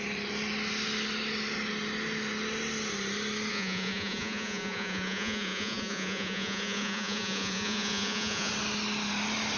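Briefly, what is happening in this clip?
Diesel pulling tractor at full throttle dragging a weight-transfer sled, its engine holding a steady high note.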